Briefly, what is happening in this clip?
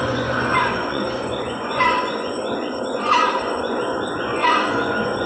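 Rainforest birds calling.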